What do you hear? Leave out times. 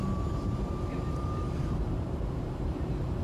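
Hiroden 5100-series Green Mover Max low-floor tram, car 5108, heard from inside while running: a steady rumble of wheels on rail with a faint motor whine that rises slightly early on. There are a few brief knocks.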